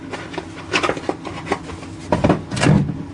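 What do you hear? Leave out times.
Hands rummaging in a cardboard box and handling the items in it: a handful of short knocks and rustles.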